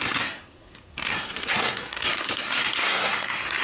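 Paper gift wrap rustling and tearing as a present is unwrapped, then a longer stretch of crinkling as the clear plastic bag inside is handled. It goes briefly quiet about half a second in, broken by a sharp crackle just after a second in.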